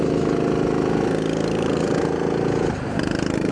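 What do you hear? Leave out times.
Go-kart engine running hard at race pace, its note dropping off briefly several times as the kart slows for corners and climbing back under acceleration.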